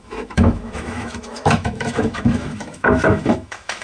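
Knocks and metallic clicks of full-extension ball-bearing drawer slides being handled as a plywood drawer is set onto its runners. A sharp knock about half a second in is the loudest, followed by a few smaller clicking clusters.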